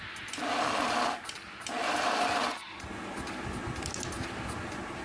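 Electric blender pulsed on and off in bursts of about a second each, three times, chopping up drained chhana (fresh curd cheese). After the third burst it falls quieter, with a low hum and a few light clicks.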